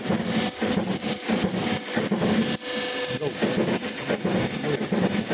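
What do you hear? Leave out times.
Steel stud roll forming machine running, a punched light-gauge steel stud profile feeding through its forming rollers: a steady machine hum under constant metallic clatter and rattling.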